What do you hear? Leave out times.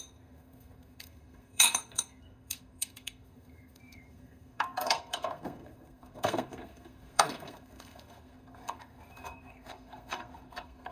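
A socket ratchet clicking and sharp metallic clinks and knocks of tools and parts as the fuel tank and carburettor assembly are unbolted from a Briggs & Stratton mower engine.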